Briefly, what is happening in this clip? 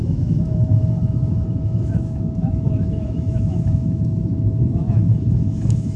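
Cabin noise of an Emirates Boeing 777-300ER climbing after takeoff: the loud, steady roar of its GE90 engines and the airflow.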